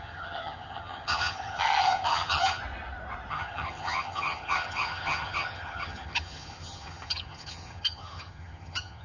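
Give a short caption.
A flock of flamingos honking: many short calls overlapping and following one another.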